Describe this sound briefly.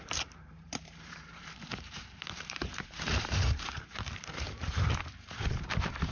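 Irregular rustling, crinkling and scraping as 6-mil polyethylene vapour barrier sheeting and a rope are handled and tied by leather-gloved hands.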